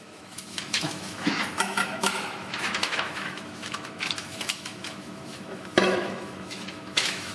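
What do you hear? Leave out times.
Scissors snipping through sublimation transfer paper.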